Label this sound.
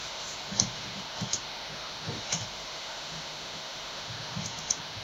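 computer mouse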